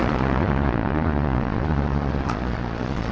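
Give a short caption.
Explosive demolition charges going off at the base of two concrete cooling towers.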